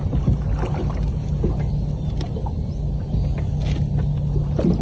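A small boat's engine running steadily at idle, a low continuous hum, with a few short knocks over it; the loudest knock comes near the end.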